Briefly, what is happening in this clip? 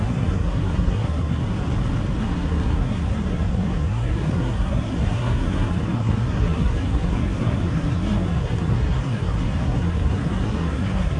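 Steady road and tyre noise inside a car driving at speed, with some wind noise and no separate events.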